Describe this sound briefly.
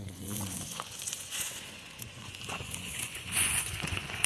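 Plastic wrapping crinkling as a plate of fish is handled, over the light crackle of an open wood-coal fire where tortillas and fish are cooking on the embers.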